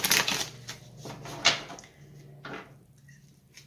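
Tarot cards being shuffled by hand: a quick patter of card flicks in the first second, a sharp snap near the middle and another about a second later, then it quietens.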